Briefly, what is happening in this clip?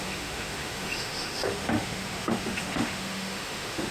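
Kitchen knife clicking and tapping on a wooden cutting board as a frog's belly is slit open and gutted: a dozen or so scattered knocks over a steady low hum.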